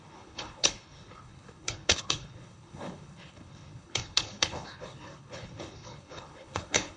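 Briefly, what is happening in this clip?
Plastic calculator keys clicking under an Indian ringneck parrot's feet: sharp clicks, some single and some in quick runs of two to four, about fifteen in all.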